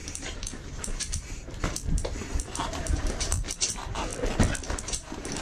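Specialized S-Works Levo e-mountain bike clattering and rattling over rocky trail, with sharp knocks throughout and low thumps from the wheels. Heavy, dog-like panting breaths come through the rattle, loudest about 2.5 and 4.5 seconds in.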